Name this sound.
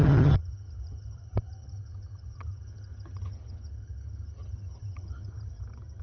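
motorcycle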